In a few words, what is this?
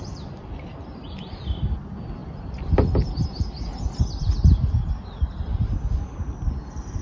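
bird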